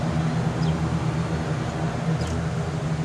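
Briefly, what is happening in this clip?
Steady low engine hum with an even drone.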